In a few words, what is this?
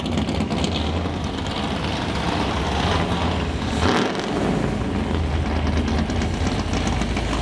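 car engine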